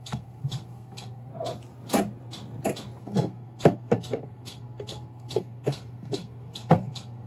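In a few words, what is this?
plastic parts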